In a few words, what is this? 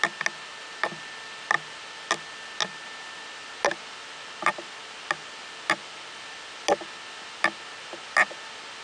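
ticks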